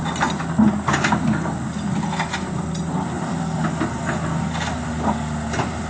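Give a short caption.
Diesel engine of heavy earthmoving machinery running steadily, with scattered knocks over it.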